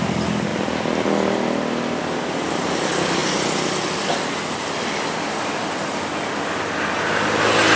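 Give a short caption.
Heavy diesel trucks and motorcycles passing on a busy road, the traffic swelling as vehicles go by, with a horn sounding briefly and a single sharp click.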